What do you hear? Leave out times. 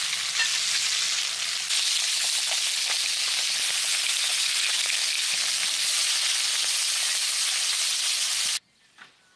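Rupchand fish pieces frying in hot oil in a metal kadai.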